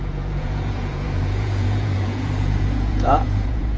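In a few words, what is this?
vehicle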